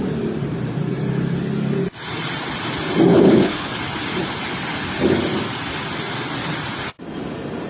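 Self-heating meal's heating pack reacting in water: a steady fizzing hiss, brighter and louder between about one and a half and six and a half seconds in, with two short low bumps.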